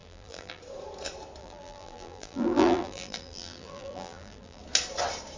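Small metal and plastic clicks and scrapes of a screwdriver working the adjusting screw and a new plastic roller being fitted into an aluminium sliding-door channel, with a dull knock about two and a half seconds in and a sharper clatter about four and a half seconds in.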